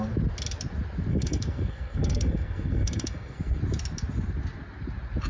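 Socket ratchet clicking in short runs as bolts are run back into their holes, with small metal knocks and tool handling between the runs.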